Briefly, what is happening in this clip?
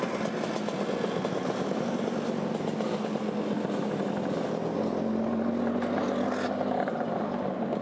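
Motor scooter engine running while ridden, its pitch rising and falling several times over a steady rumble of wind and road noise.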